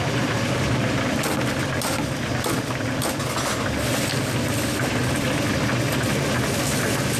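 A metal fry basket and tongs clank against a steel tray as fried mini crabs are tipped out: four sharp clanks about one to three seconds in, then a lighter one. Under them runs a steady low hum of stall noise.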